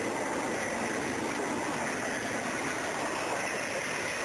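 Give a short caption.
Empty intermodal well cars of a freight train rolling past close by: a steady noise of steel wheels on rail.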